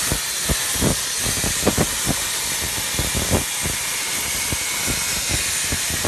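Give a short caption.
CNC plasma cutter torch cutting carbon steel plate: the arc and its air jet make a loud, steady hiss.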